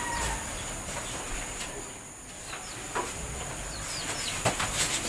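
Birds chirping faintly, with several short downward chirps from about halfway, over soft rustles of paper as a sheet is handed over and signed.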